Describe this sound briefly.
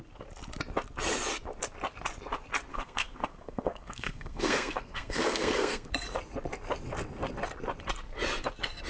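Close-miked eating: chopsticks scraping and clicking against a ceramic bowl as mouthfuls of rice and lamb are shovelled in, with dense wet chewing and smacking clicks, and several longer noisy sucking sounds.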